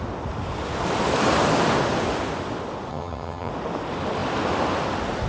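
Small waves breaking on a sandy beach and washing up the shore, the surf swelling twice and easing back between.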